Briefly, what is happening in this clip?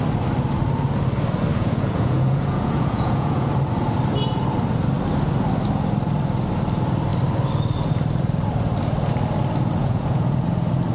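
Steady low rumble of wind and rain noise on a moving action camera's microphone during a run on wet streets, with road traffic in the background.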